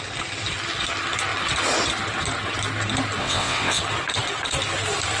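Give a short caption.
Metal clinks and scraping as a spoon scrapes wet ground masala paste out of a steel bowl into a kadai of fried onions, with a brief soft sizzle as the paste lands in the hot oil.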